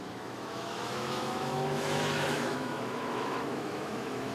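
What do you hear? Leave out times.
Street stock race cars running flat out on a dirt oval.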